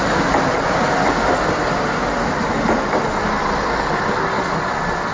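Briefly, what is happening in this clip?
Diesel multiple-unit trains running through a station at close range, with a steady engine hum over the rumble of wheels on the track.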